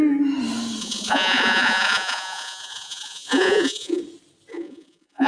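Human voices in experimental vocal performance: a steady held tone with breathy gasps and wheezes. Swooping arcs of pitch come near the start and again about three and a half seconds in, and a loud breathy gasp sounds about a second in. The voices break off briefly, then the held tone comes back near the end.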